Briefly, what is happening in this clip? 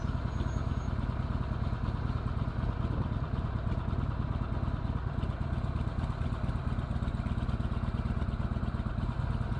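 Motorcycle engine running steadily at low revs.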